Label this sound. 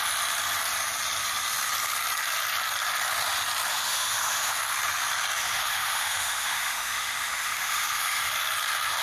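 toy train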